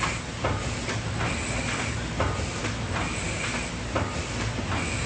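Ecosystem Quick 106 thermal film laminator running: a steady low hum under a hiss and a click that come back roughly every two seconds as printed sheets are fed through.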